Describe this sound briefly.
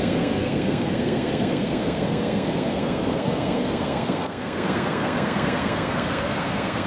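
Heavy ocean surf breaking and washing up the beach: a steady rush of noise that swells and eases as the waves come in.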